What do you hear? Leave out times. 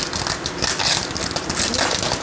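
Trading cards being handled, with a few light clicks.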